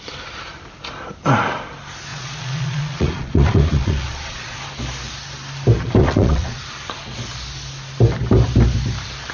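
Three short clusters of knocks and thuds, a couple of seconds apart, over a low steady hum.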